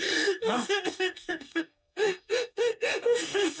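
A person's voice giving short gasping, voiced sounds and a brief exclamation, in a string of quick breaks between bursts.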